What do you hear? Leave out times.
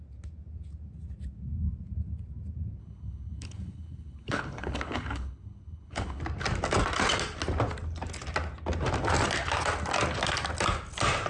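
Plastic toy doctor-kit pieces handled close to the microphone.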